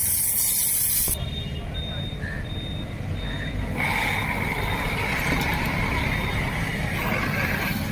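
Pressurised gas hissing loudly from a nozzle, cutting off abruptly about a second in. A quieter, steady hiss starts again about three and a half seconds in.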